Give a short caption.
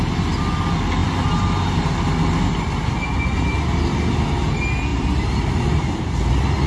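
Diesel engines of a Matador wheel loader and a bulldozer running steadily as they push rock and gravel.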